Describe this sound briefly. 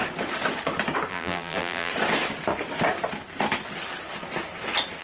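Cardboard box flaps being opened and plastic-wrapped cables being pulled out, with crinkling, rustling and scattered sharp clicks and knocks throughout.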